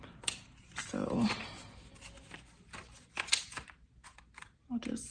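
Paper banknotes and a clear plastic binder envelope being handled: soft rustling with a few sharp clicks, the loudest near three and a half seconds in. A brief murmur of voice comes about a second in.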